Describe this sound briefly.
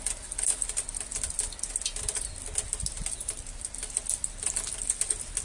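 Scattered raindrops pattering on a wooden slatted bench and the paving around it: irregular soft ticks throughout.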